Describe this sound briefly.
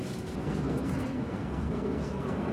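Kintetsu limited express train running at speed, heard from inside the passenger car: a steady rumble of wheels on rail, with a few sharp clicks as it passes over rail joints and points.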